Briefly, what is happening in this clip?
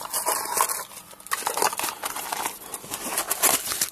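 Plastic bag being handled and crinkled, with scattered rustles and a couple of sharp knocks.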